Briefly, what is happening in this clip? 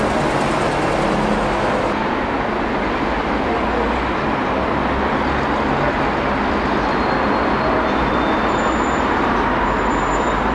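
Steady city-centre traffic noise: cars and buses running on the surrounding streets.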